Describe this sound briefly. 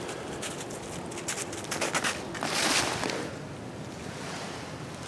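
Footsteps crunching in wet snow over leaf litter.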